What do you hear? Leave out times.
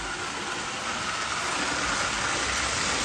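Prewar Marx tinplate toy freight train running on its track: a steady rumbling clatter of wheels and sheet-metal cars that swells and fades several times.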